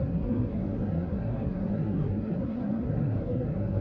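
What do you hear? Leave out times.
Cabin noise of an Airbus A319 airliner climbing after takeoff, heard from a window seat over the wing: a steady rush of engine and airflow noise with a constant low hum.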